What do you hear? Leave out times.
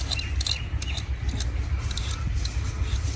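Potatoes being peeled with a blade: a series of short, light scraping strokes against the skin, over a steady low hum.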